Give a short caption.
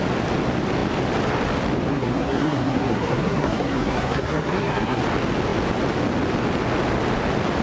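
Steady rush of wind over the onboard camera of a fixed-wing FPV plane in flight, mixed with the constant hum of its electric motor and propeller.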